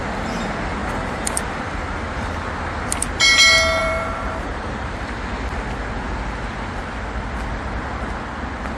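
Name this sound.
traffic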